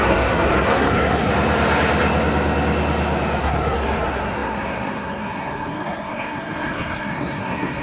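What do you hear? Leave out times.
A railroad snow plow train passing close by: the diesel locomotive's engine rumbles while steel wheels squeal in several high, wavering tones, with a few irregular clanks.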